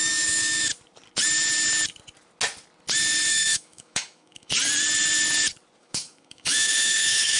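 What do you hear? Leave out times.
Cordless electric ratchet whining in about seven short bursts as it runs out the water pump bolts on an engine block.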